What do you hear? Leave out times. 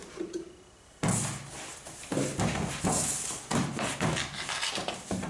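Dough being divided and handled with a plastic bench scraper on a floured stainless steel work table.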